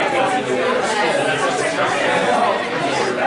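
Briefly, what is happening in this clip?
Chatter of many overlapping conversations: a roomful of people talking at once in small groups, no single voice standing out.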